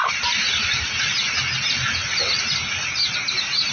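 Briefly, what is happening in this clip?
A hen and her young chicks calling: the chicks peep steadily in many short, high, falling chirps, and a few louder single calls stand out.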